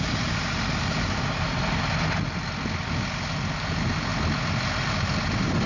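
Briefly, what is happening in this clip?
Combine harvester and a John Deere tractor running side by side at steady working speed while the combine unloads corn into the grain cart: a continuous engine drone and machinery rumble with a broad hiss over it.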